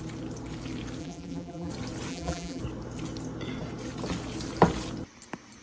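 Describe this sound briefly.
Spaghetti being tossed with chopsticks in a stainless steel pan of cherry tomatoes and brie: a soft, steady sizzle and wet stirring.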